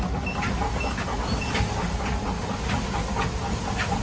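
A motorised dog treadmill running at low speed, with a large Presa Canario's paws pattering lightly and evenly on the belt, about three to four soft footfalls a second.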